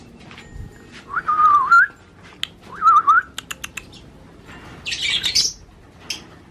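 A person whistles twice, short wavering notes, to call a tame lovebird to an outstretched hand. A quick run of sharp clicks follows, then a brief rasping burst as the bird flies onto the hand.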